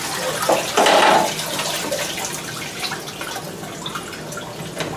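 Water splashing and dripping around a lifted-out sump pump and its disconnected discharge pipe, with a louder splash about a second in.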